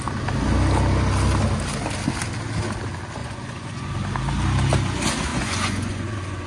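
Third-generation Toyota 4Runner's engine pulling under load as it crawls over rocks, swelling about half a second in and again around four and a half seconds in, with tyres crunching and clicking over rock and dry leaves.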